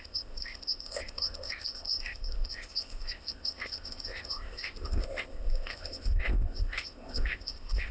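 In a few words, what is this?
insects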